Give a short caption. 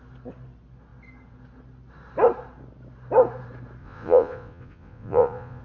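A dog barking.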